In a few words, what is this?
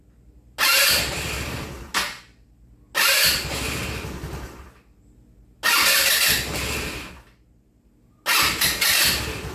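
scooter engine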